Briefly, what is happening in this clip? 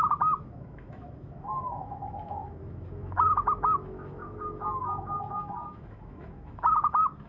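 Zebra doves (perkutut) calling.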